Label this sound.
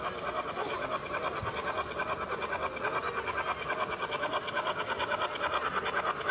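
model train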